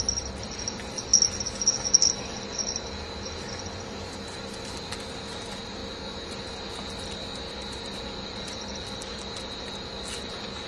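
A small bell on a cat's collar jingling in quick clusters of shakes for a few seconds as the cat rolls and bats at a feather toy, then a few faint tinkles later. A steady hiss and a thin, high, steady whine run underneath.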